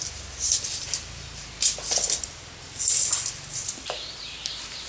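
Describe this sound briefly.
Intermittent light clicks, taps and scrapes of hands-on work.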